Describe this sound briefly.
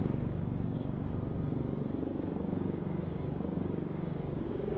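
Outdoor city street noise: a steady, loud low rumble with a rapid flutter in it.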